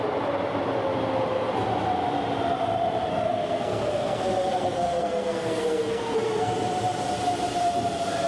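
Keisei 3700 series electric train braking into a station: its Toyo GTO-VVVF inverter and traction motors whine in several tones that fall steadily in pitch as it slows, over continuous wheel-on-rail rumble.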